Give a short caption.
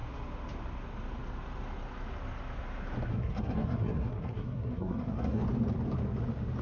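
Front-load garbage truck's engine running steadily.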